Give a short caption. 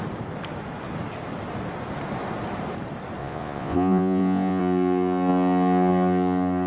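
Wind noise.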